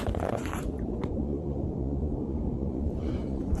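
Handling noise and light crunching in snow as a handheld phone camera is moved: a few rustling crunches in the first second, one sharp click about a second in, then a steady low rumble.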